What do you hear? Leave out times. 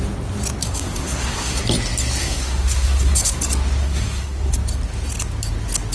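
Grooming scissors snipping through a Maltese's long facial hair, in short runs of quick snips separated by brief pauses.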